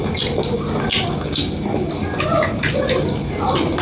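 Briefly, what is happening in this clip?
Close-up eating sounds: chewing and wet lip smacks, heard as an irregular scatter of sharp clicks.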